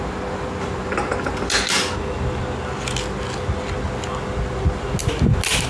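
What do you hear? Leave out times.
A series of sharp, separate clicks and knocks, hard objects being handled or set down.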